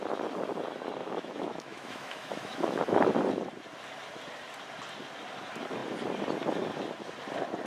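Wind buffeting the microphone, a rough, uneven rumble that rises and falls, gusting strongest about two and a half seconds in.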